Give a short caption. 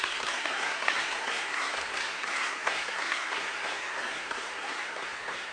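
Audience applauding in a large hall.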